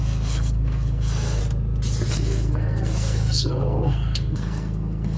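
Grout being rubbed by hand into the edge joints of a glass tile backsplash: a run of short, scratchy rubbing strokes over a steady low hum.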